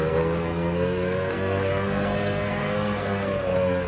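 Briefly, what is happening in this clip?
F1 powerboat's racing outboard engine running while the boat is held on a line during an engine test.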